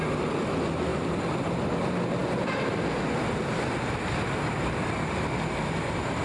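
Steady rush of wind and road noise on the microphone of a camera riding on a moving bicycle, with city traffic underneath.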